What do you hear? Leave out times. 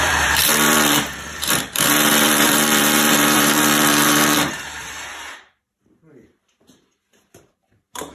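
Cordless rotary hammer drill drilling with a masonry bit through a timber batten into a concrete block wall.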